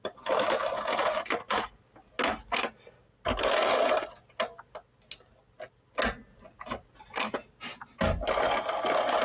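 Handheld adhesive tape runner drawn across cardstock in three strokes of about a second each, rasping as the roller feeds out the glue tape, with sharp clicks as it is set down and lifted between strokes.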